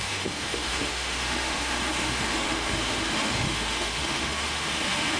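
Ground fountain firework (a flowerpot-type cone) burning, spraying sparks with a steady rushing hiss.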